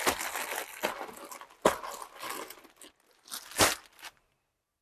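Crinkling and rustling as sarees and their wrapping are handled, with two sharper crackles, one about two seconds in and one near four seconds. The sound cuts out completely a little after four seconds in.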